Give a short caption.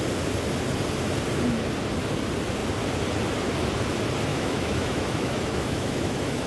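River rapids running over rocky ledges: a steady rush of white water.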